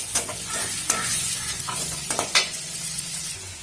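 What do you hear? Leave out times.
Chopped shallots, garlic and ginger sizzling in hot oil in a stainless steel kadai, stirred with a perforated metal ladle that scrapes and clinks against the pan several times.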